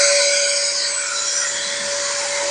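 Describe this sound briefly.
BigBoi BlowR Buddi handheld electric car-drying blower running at full speed, blowing grass clippings off a sidewalk: a steady motor whine over rushing air.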